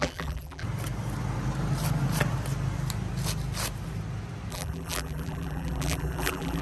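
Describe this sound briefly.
Cleaver blade chopping and shaving the husk of a young coconut on a wooden chopping stump.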